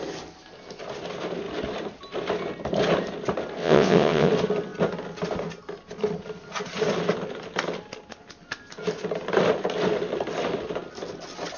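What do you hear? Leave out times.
Hollow plastic ball-pit balls clattering and rattling against each other and the plastic tub as Havanese puppies scramble through them, in uneven swells of busy clicking.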